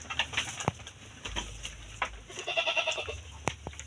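A young sheep bleating once, fainter than the calls around it, about three seconds in. A few short sharp clicks and rustles of hooves stepping in straw are heard around it.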